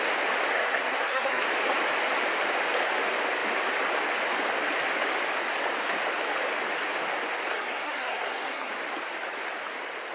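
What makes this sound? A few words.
river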